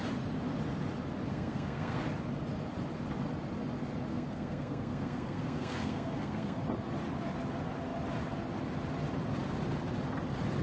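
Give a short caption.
Steady engine drone and road noise inside the cab of a heavy vehicle driving along a highway.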